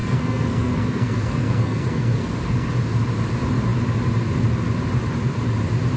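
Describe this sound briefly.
Steady road and engine noise of a car driving through a road tunnel, heard from inside the cabin as a low, even hum.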